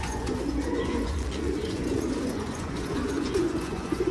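Domestic pigeons cooing, several birds' low, warbling coos overlapping without a break.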